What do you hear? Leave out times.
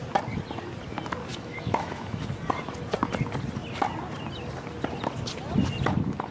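Tennis ball being struck by rackets and bouncing on a hard court during a rally.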